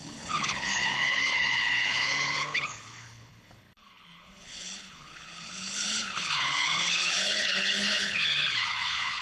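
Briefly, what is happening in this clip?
Drift car's engine revving up and down while its tyres squeal as it slides sideways.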